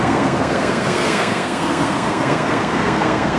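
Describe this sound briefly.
Steady road traffic, cars passing close by on a multi-lane roadway.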